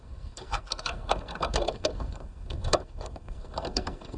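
Irregular metal clicks and rattles as the door and handle of a German-built RIC-gauge passenger coach are tugged and worked by hand, with a sharper knock near the end.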